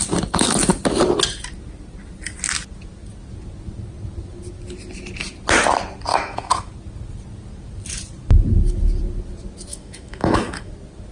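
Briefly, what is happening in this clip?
Plastic toy containers being opened and handled over a tray of slime, with small beads and glitter tipped in.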